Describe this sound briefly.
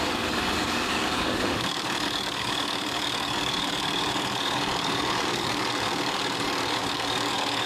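Comacchio MC 12 crawler drill rig running and drilling a self-drilling hollow bar anchor, a steady heavy machine noise with a low rumble.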